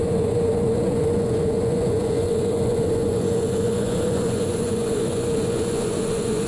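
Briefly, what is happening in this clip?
BD-5J's small turbojet engine and the airflow rush, heard from inside the cockpit in flight.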